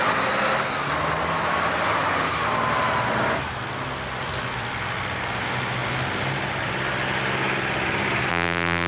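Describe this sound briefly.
Off-road vehicle engines running under load on a muddy track: first a Mercedes-Benz Unimog fire tender pulling up a slope.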